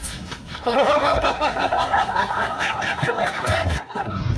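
Snickering laughter: a quick run of short, pitched 'heh' sounds, about five a second, starting about a second in and breaking off shortly before the end.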